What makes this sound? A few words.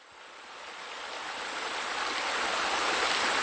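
waterfall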